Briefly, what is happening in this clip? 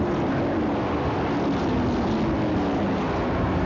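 Engines of several racing pickup trucks running hard together around an asphalt oval, loud throughout. Their pitch keeps sliding down and climbing back up as the trucks sweep past and go through the turns.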